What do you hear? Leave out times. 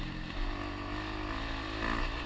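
Dirt bike engine heard from on board, its pitch rising and falling again and again as the rider throttles up and shifts along the trail.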